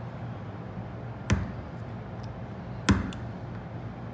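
Two sharp clicks about a second and a half apart as a blade cuts through the plastic tip of a small syringe, over a steady low hum.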